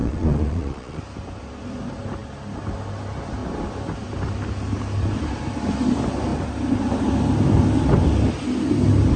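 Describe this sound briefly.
Twin Suzuki outboard motors running at cruising speed, a steady drone under the rush of wind and churning wake water.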